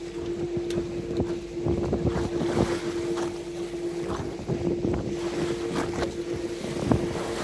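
Boat engine running with a steady hum, under wind buffeting the microphone and irregular splashing of choppy water.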